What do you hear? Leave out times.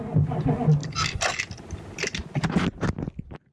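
Starter cranking a cold Chevy 6.5L diesel V8 that will not fire.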